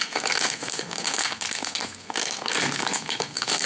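Clear plastic bag crinkling as it is handled, an irregular run of crackles that eases off briefly about two seconds in.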